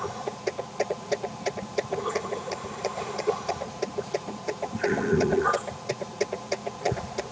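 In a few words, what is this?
alarm clock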